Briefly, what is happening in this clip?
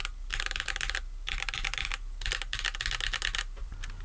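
Fast, continuous typing on a stock Keychron Q1, a gasket-mounted 75% mechanical keyboard in an aluminium case, fitted with Gateron Phantom Brown tactile switches.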